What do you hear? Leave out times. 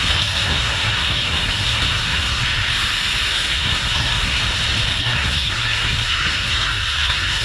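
Freefall wind rushing over a skydiver's helmet-camera microphone.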